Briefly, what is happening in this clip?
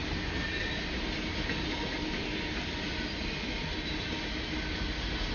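Freight train of coal cars rolling past: a steady heavy rumble of steel wheels on rail.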